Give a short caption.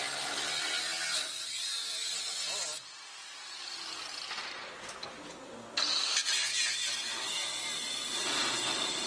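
Handheld angle grinder with a thin cut-off disc cutting into the rusty steel of a 1937 Lincoln Zephyr's front structure.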